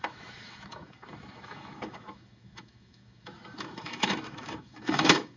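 VCR ejecting a VHS cassette: a couple of clicks at the start, then the loading mechanism running for about two seconds. After that comes louder plastic clattering as the cassette is pulled out and handled, loudest near the end.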